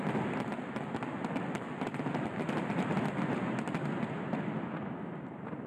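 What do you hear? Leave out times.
Professional aerial fireworks shells going off in a dense, continuous barrage like a finale, burst after burst running into one another with hardly a gap, the sound dipping briefly a few times before picking up again.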